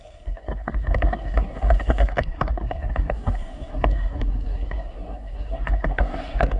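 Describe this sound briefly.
River water moving around an underwater camera: a steady low rumble with many knocks and clicks from the current.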